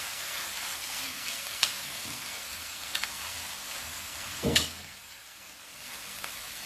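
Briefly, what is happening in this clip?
Food frying in hot oil in a pan, sizzling steadily.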